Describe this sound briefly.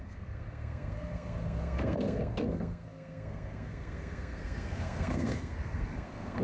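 Cars driving over the wooden plank decking of a disused railway level crossing, the planks clattering (덜그덕) under the wheels in quick pairs of knocks several times over, with tyre and engine noise between. This clatter at every passing vehicle is the noise nearby residents complain of.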